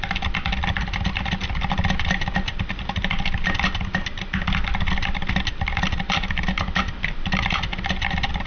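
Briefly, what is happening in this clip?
Typing on a RAMA M60-A custom 60% mechanical keyboard fitted with Zilent V2 silent tactile switches, which have silicone dampeners inside: a continuous patter of damped keystrokes.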